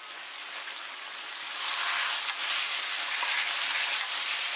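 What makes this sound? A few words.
frying pan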